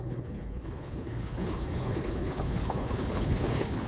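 Vehicle engine running as it drives through puddles on a flooded dirt road, with water splashing. A rushing noise builds about a second in and stays loud over the engine hum.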